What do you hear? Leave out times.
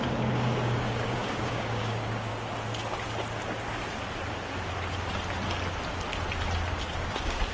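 Small mountain creek running over rocks: a steady rush of water.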